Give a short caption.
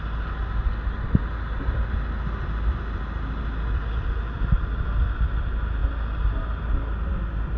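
City street ambience: a steady traffic hum with a low rumble.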